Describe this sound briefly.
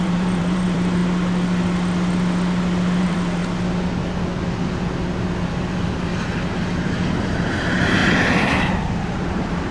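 Strong gusty wind rushing, with a steady low hum underneath.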